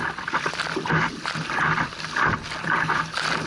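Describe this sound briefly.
Choppy river water splashing and slapping against a kayak's bow in irregular surges, with wind buffeting the microphone.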